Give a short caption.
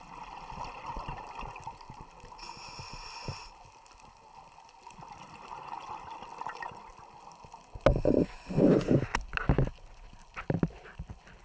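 Underwater sound of a scuba diver breathing through a regulator, heard through the camera housing. A steady hum runs underneath.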